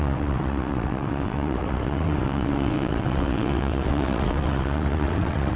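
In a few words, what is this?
traffic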